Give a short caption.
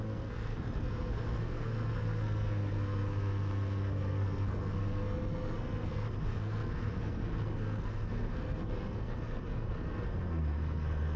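Nissan Note Nismo S 1.6-litre four-cylinder running through its Nismo titanium muffler while driving, with steady tyre and road noise beneath.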